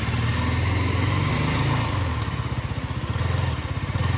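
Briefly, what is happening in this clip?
KTM RC 390's single-cylinder engine running steadily at low revs.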